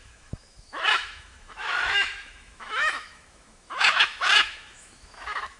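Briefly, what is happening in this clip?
Blue-and-yellow macaw squawking.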